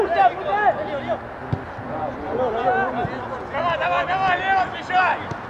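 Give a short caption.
Intermittent shouting by players and coaches on an open football pitch, with the occasional thud of the ball being kicked.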